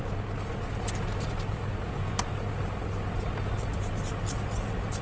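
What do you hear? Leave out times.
Colored pencils working on paper on a table.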